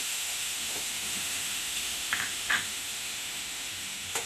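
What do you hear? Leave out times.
A slab of butter sizzling as it melts in hot oil in a hammered stainless steel pan: a steady frying hiss with a few sharp crackles.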